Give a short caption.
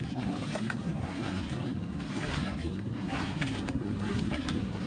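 A steady low rumble of wind and surf on the microphone, with frequent short splashes of feet wading through shallow water.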